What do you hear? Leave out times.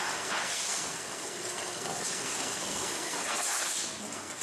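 Packing-line machinery running: roller conveyors carrying cartons and the carton-handling machines give a steady, loud mechanical noise with scattered clicks and knocks.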